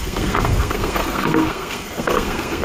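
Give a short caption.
Pivot Firebird mountain bike riding over loose rocky singletrack: tyres crunching on gravel, with a few sharp knocks and rattles from the bike over rocks.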